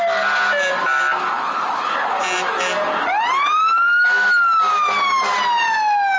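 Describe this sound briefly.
Fire truck sirens wailing several times as the engines pass. Each wail winds up quickly and slides slowly back down. Short blasts of steady horn tones sound in between.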